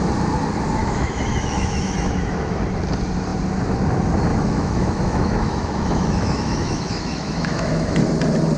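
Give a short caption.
Electric go-kart running at speed, heard onboard: a motor whine that rises and falls in pitch as the kart speeds up and slows for corners, over steady rumble from the tyres and chassis.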